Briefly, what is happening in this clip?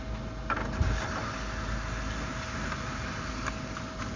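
HP LaserJet Pro MFP M127fn laser printer running a test-print job: its motors and paper feed give a steady whine under mechanical whirring.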